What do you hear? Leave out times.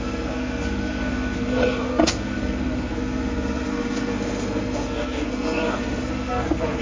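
Inboard diesel engine of a Bavaria 30 Cruiser sailboat running steadily under way, a constant drone heard inside the cabin, with a few brief knocks from work at the galley counter.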